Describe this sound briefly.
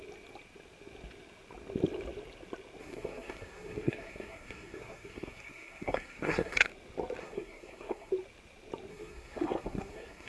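Underwater water noise heard through a submerged action camera: muffled sloshing and gurgling from the snorkeler's movement, with irregular sharp clicks and knocks and a faint steady whine underneath.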